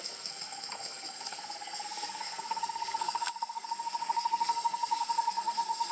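Insects calling in the trees: a high chirp repeating about four times a second, and a lower fast-pulsing buzz that rises a little in pitch and grows louder from about one and a half seconds in.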